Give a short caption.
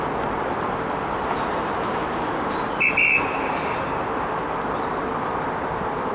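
Steady rushing outdoor noise across a sports pitch.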